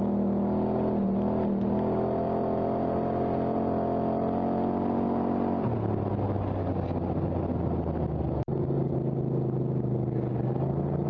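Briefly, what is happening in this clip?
Hobby stock dirt-track race car's engine heard from inside the cockpit, running hard at speed.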